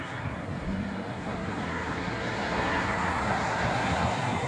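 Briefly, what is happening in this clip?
Steady city street traffic: cars and buses driving past on a busy boulevard.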